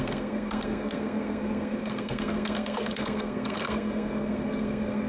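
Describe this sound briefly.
Typing on a computer keyboard: short bursts of key clicks in small clusters with pauses between them, over a steady low hum.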